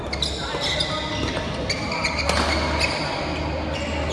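Badminton doubles rally: rackets strike the shuttlecock several times, each hit a sharp crack, while players' shoes squeak on the wooden court floor.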